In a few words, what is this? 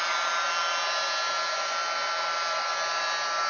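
air pump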